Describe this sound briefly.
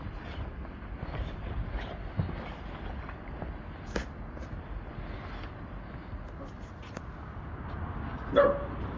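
Steady outdoor background noise.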